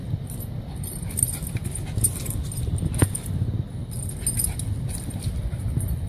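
A chihuahua scampering around at the base of a tree, the tags on its collar jingling as it runs, over a steady low rumble. A single sharp tick sounds about three seconds in.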